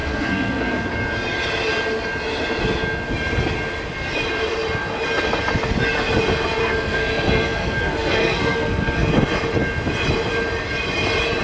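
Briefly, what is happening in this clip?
Double-stack intermodal freight cars rolling past at speed over a grade crossing, wheels clattering, with steady ringing tones underneath.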